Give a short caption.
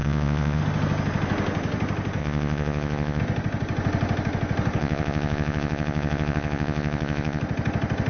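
Husqvarna riding mower engine running steadily while the mower is driven, with an even, rapid firing beat.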